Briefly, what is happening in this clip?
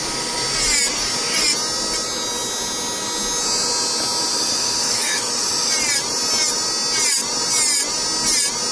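Electric nail drill (e-file) running with a steady high whine; each time the bit is pressed to the nail its pitch sags and a harsh grinding noise comes through, in repeated short strokes with a couple of pauses.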